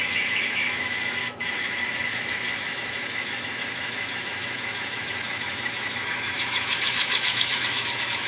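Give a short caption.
N-scale model diesel locomotive's sound decoder playing a diesel engine sound through its small speaker as the locomotive pulls forward.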